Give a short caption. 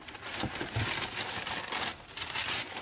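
Tissue paper and paper box lining rustling and crinkling as hands dig through a sneaker box, in uneven handfuls.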